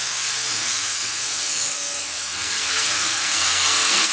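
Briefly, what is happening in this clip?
Small hand grinder with an abrasive disc smoothing the cut edge of a sheet-steel panel, giving a steady, hissing grind.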